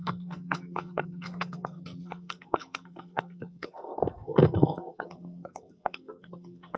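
Dry leaf litter crackling and crunching underfoot in many small irregular clicks, over a faint steady low hum, with a louder rustle about four seconds in.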